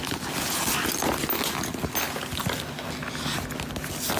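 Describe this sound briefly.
Fabric diaper bag handled close to the microphone: its cotton denim shell and shiny red lining rustling and crinkling as it is turned and opened, with scattered sharp handling knocks and clicks.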